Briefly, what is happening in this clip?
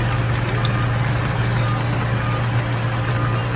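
A pan of pork in vinegar broth simmering on a gas stove: a steady bubbling hiss over a low, even hum.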